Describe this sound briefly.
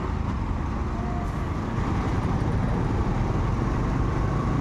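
Steady ride noise from a two-wheeler moving in city traffic: its engine running under a dense low rumble of road and traffic noise.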